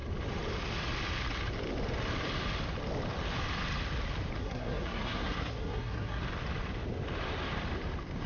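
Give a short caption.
Skis carving on firm groomed snow.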